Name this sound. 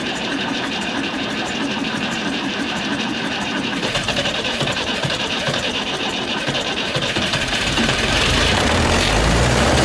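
tractor engine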